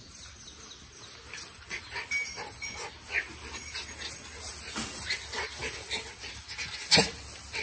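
Two Brazilian Terrier puppies play-fighting on grass: faint scuffling and small puppy whimpers, one short and high about three and a half seconds in. A single sharp click stands out near the end.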